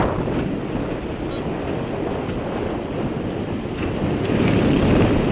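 Wind buffeting the microphone on a moving tricycle, over a steady rumble from the ride.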